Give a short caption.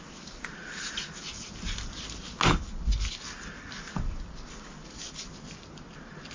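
Small metallic clicks and taps of an Astra .38 revolver's cylinder and a thin steel rod being handled and fitted together during reassembly.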